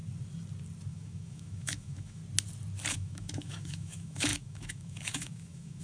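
Fingers poking and squeezing a lump of yellow slime, making irregular small clicks and pops, over a steady low hum.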